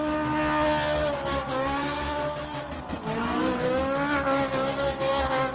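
Ferrari V8 sports car engine held at high revs while the car spins on loose dirt. The revs sag about one and a half seconds in, then climb back and hold high toward the end.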